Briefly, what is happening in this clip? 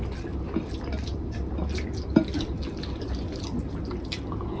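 A person eating rice and egg curry by hand: chewing with many short, wet mouth clicks, and fingers squishing the rice together on a plate.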